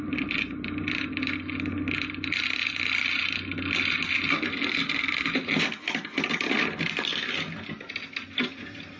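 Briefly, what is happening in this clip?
Light aircraft's piston engine running, heard from inside the cockpit, with rattling and scraping over the drone.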